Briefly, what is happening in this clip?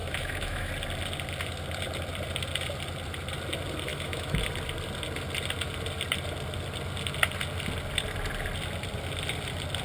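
A boat's engine and propeller running, heard underwater through a camera submerged in the sea.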